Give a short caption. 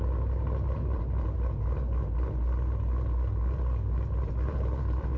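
Pontiac G8 race car's engine idling with a low rumble.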